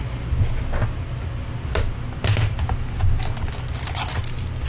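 A cardboard trading-card box being opened and handled: light clicks and scrapes, with a few sharper clicks about two and a half seconds in and a quick run of small clicks after, over a steady low hum.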